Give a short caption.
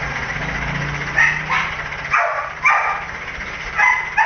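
A dog barks several times in quick succession.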